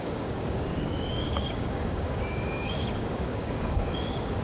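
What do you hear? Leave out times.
Shallow river water murmuring over stones.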